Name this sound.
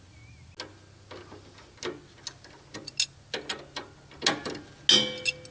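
welder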